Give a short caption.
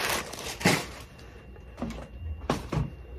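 Plastic packaging crinkling and rustling as it is handled and moved, with a few light knocks.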